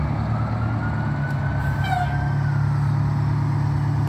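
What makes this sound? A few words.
fire truck siren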